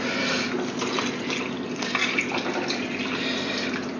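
Vegetable stock poured steadily from a plastic measuring jug into a casserole pot of chopped tomatoes and vegetables.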